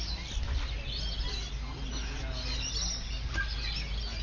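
Outdoor background: a steady low rumble with birds chirping faintly on and off, and a single small click about three and a half seconds in.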